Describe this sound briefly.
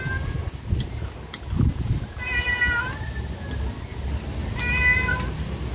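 A cat meowing over and over.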